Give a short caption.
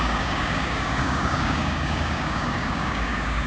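LiAZ 5292.67 city bus with a compressed-natural-gas engine pulling away and driving off.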